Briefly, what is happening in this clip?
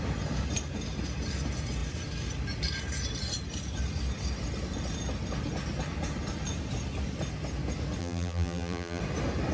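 Union Pacific rail train's flatcars, loaded with long welded rail, rolling past close by: a steady rumble and clatter of steel wheels on the track, with brief high wheel squeals now and then.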